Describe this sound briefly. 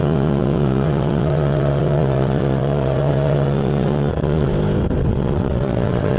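Side-by-side UTV engine running steadily while towing two snow tubes.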